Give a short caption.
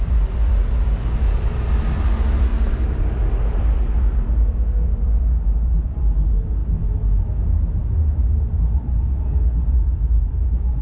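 Downtown street traffic going by: a steady low rumble of cars and road noise.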